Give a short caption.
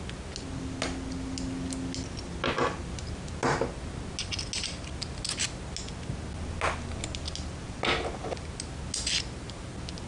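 Small metal model-engine parts clicking and tapping together as a piston pin is fitted through a piston and connecting rod by hand: scattered sharp clicks.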